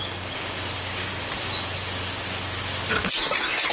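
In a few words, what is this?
clicks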